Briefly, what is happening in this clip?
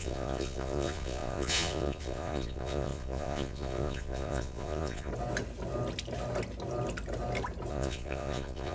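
Electrolux Turbo Economia top-loading washing machine in its wash cycle, water sloshing in the tub in a steady, even rhythm as the load is agitated.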